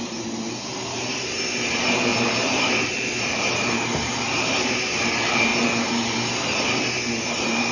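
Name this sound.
vacuum cleaner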